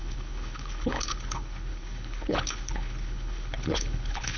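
A person gulping a cold drink from a glass mug in long swallows, with three louder gulps about a second and a half apart.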